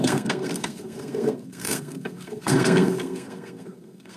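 Hands working a part loose on a small refrigerator compressor: a run of knocks, clicks and scrapes, with one louder clunk about two-thirds in, then dying away.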